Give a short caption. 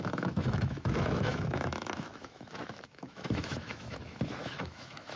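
Footsteps crunching on snow-covered ice, with scattered knocks and scrapes.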